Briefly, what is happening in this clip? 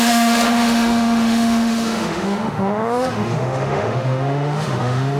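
Modified drift cars sliding past one after another, their engines revving hard and dropping again with the throttle, with tyres squealing through the slides.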